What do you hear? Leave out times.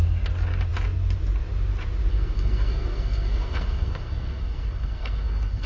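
Plastic ballpoint pen clicking and tapping on a wooden desktop as a kitten paws and bats it about, in scattered, irregular knocks.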